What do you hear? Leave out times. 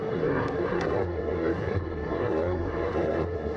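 Steady drone of a car driving at highway speed, heard from inside the cabin: engine, tyre and wind noise running evenly throughout.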